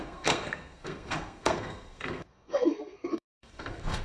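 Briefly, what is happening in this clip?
A door being banged and rattled.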